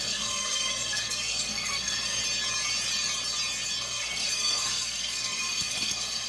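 Borewell drilling rig blowing muddy water up out of the borehole with compressed air, the water gushing and spraying from the top of the casing: a loud, steady rush.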